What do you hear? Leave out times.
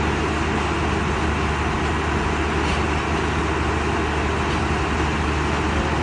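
Diesel locomotive at the head of a standing passenger train, its engine running steadily with a loud, unchanging low rumble.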